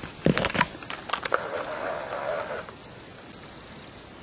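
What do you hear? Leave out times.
A steady high-pitched drone of insects such as crickets or cicadas.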